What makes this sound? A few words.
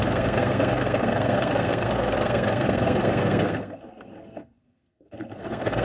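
sewing machine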